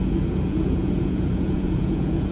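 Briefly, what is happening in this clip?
Steady running noise of a rail passenger car heard from inside as it travels along the track.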